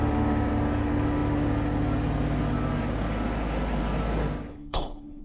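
Compact tractor's engine running steadily as the tractor drives in, fading out about four and a half seconds in. Near the end, a cordless drill starts up and runs.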